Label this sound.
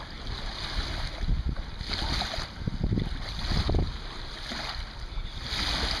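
waves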